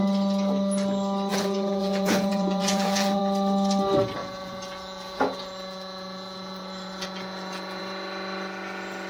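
Silage baler running with a steady machine hum, broken by a few sharp knocks in the first six seconds; the hum drops in level about four seconds in.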